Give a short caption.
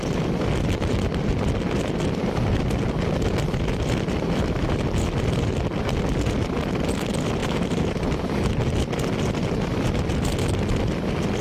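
Indian Railways express coach running at speed: a steady rush of wheels on the rails with a faint running clatter, and wind buffeting the microphone held out of the coach.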